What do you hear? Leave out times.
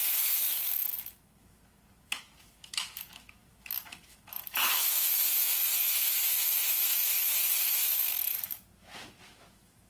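Ratchet wrench on a long extension spinning out the small intake manifold bolts.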